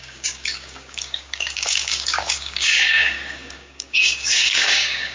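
Metal rope access hardware, such as carabiners and devices, clinking and rattling as it is handled. There are sharp clicks and light jingles throughout, with two longer rustling swells, one about halfway through and one near the end.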